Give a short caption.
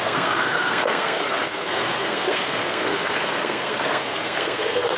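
Forest ambience.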